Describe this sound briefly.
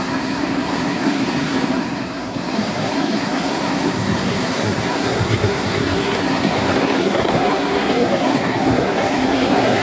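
Model trains running on a model railway layout: the steady whirr of small locomotive motors and the wheels running over the track.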